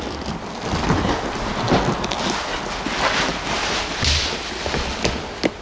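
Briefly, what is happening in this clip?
Hardshell guitar case being lifted out of its cardboard shipping box, carried and laid on a desk, with footsteps and rustling handling noise.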